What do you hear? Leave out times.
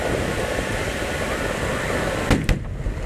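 Fireworks shells bursting with sharp bangs.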